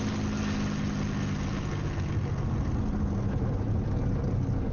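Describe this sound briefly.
The Packard Merlin V-1650-7 V12 of a P-51D Mustang running on the ground before takeoff, heard from inside the cockpit.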